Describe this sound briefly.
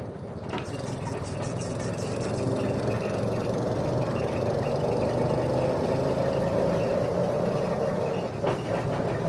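Steady running noise of a road vehicle on the move: a low hum with a whine that drifts gently up and down in pitch, and a brief knock or two.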